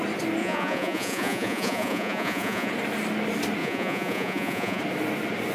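Automatic car wash heard from inside the car: water spray and spinning brushes and hanging cloth strips beating on the car body, over the steady running of the wash machinery.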